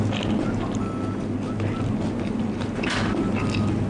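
Close-miked eating sounds: a person chewing, with small wet mouth clicks and a louder wet smack about three seconds in.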